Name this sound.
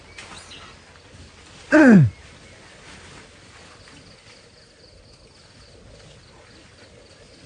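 human shout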